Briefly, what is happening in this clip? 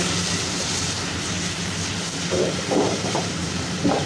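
Sliced onions in hot oil with a splash of water sizzling and bubbling in a nonstick frying pan, a steady hiss.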